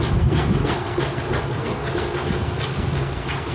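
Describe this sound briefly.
Quadcopter's four Sunnysky 980 kV brushless motors and propellers running with a steady hum.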